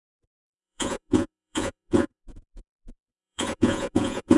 toilet won't flush / no water in tank
bathroom, flush, toilet, water, washroom, restroom, flushing